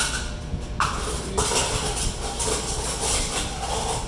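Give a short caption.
Ice being scooped from a steel ice bucket into two cups: rattling, clattering cubes in several bouts.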